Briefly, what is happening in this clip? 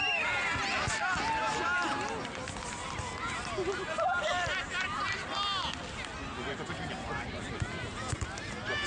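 Voices at a youth soccer match heard from the sideline: children calling out on the field and spectators talking, none of it clear enough to make out.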